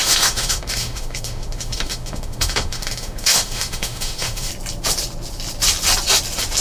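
Foil wrapper of a trading-card pack crinkling and crackling as it is torn and peeled open by hand, with sharp tearing crackles, the loudest a little past halfway.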